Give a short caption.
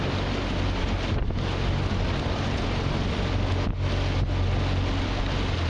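Small launch's outboard motor running steadily at low speed, a constant low hum, mixed with wind buffeting the microphone.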